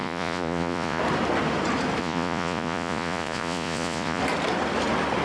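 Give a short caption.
Cat 352F hydraulic excavator's 15.2-litre Cat C15 ACERT diesel engine running steadily under load, with frequent clanks and scraping of concrete demolition rubble in and against the steel bucket as it digs and loads a tipper truck.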